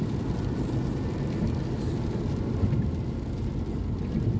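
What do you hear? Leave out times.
Road noise inside a car's cabin while driving on a rain-soaked freeway: a steady low rumble of tyres on wet pavement, with rain on the car.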